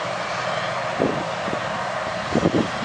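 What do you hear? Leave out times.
Case IH Axial-Flow 2577 combine running while harvesting corn.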